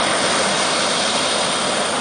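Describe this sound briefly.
Jet aircraft engine noise: a loud, steady rush with a high whine held throughout. Slow sweeps in the hiss come and go through the sound.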